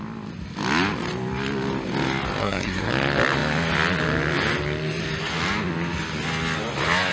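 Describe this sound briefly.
MX2-class 250cc four-stroke motocross bikes racing past on a dirt track, engines revving hard and falling away as riders work the throttle over jumps and through turns.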